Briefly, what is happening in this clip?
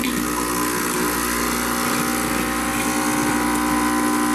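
A few clinks of a cup.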